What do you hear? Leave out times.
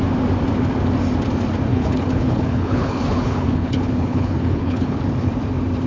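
A car driving at a steady speed.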